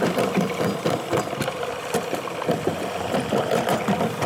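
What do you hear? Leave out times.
Summer toboggan sled running fast down a stainless-steel trough, a continuous rattle of rapid clicks and knocks as it passes over the track joints and curves.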